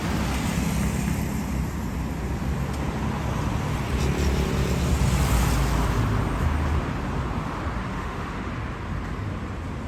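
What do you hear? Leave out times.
Rush-hour city road traffic.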